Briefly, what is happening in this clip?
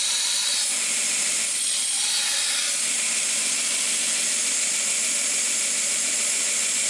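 Belt grinder running a 120-grit belt while a steel chef's knife blade, made from old scythe steel, is ground against it. The grinding noise is steady and high-pitched, and its tone shifts several times as the blade is pressed and moved across the belt.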